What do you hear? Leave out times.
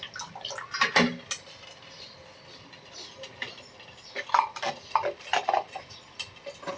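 Calamansi halves squeezed by hand, the juice dripping and splashing into a small ceramic dish, with scattered light clicks and knocks of fruit and seeds against the dishes.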